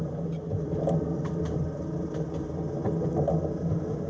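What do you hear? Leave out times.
Narrow-gauge electric tram running along its track: a steady hum from the traction motors and gearing, with irregular clicks and knocks from the wheels on the rails.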